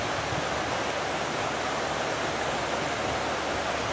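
River rapids rushing steadily: an even, continuous wash of white water.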